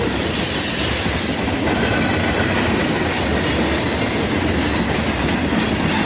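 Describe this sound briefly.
Freight train tank cars rolling past on the rails: a steady, loud rumble with the clickety-clack of wheels over rail joints.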